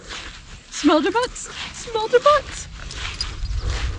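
Sheep bleating: a wavering call about a second in and a shorter one about two seconds in.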